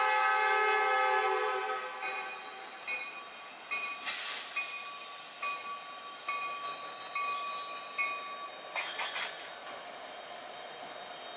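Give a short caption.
Norfolk Southern diesel freight locomotives' air horn sounding a long blast.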